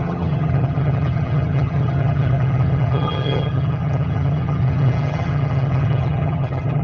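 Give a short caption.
Bus engine running as heard inside the cabin.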